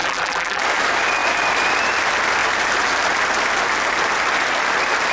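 Large audience applauding steadily, with two brief high-pitched tones over the clapping.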